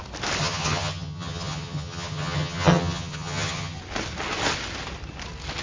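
Plastic wrapping crinkling and cardboard rustling as a steel cargo basket half is lifted out of its packaging, with a single knock about two and a half seconds in.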